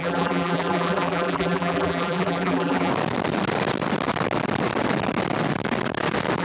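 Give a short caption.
Car engine idling.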